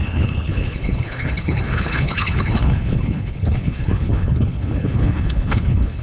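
Point-of-view audio from a mountain bike descending a dirt downhill track: steady heavy wind rumble on the helmet-mounted microphone over tyres on loose dirt, with the bike rattling and a few sharp clicks near the end.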